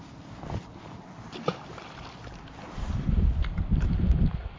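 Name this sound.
wind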